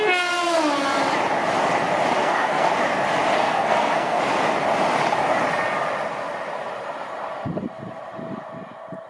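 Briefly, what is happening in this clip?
LNER Class 800/801 'Azuma' high-speed train sounding its horn in three short blasts as it approaches, the last note falling in pitch.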